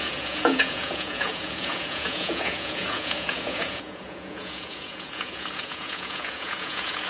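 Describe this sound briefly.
Sliced onions sizzling in hot oil in a karahi, with a metal spatula scraping and clicking against the pan as they are stirred.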